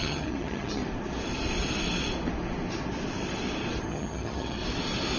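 Breath blown through the mouth of a cut-off plastic bottle into a sock soaked in soap solution, pushing out bubble foam: a series of hissing puffs, roughly one a second.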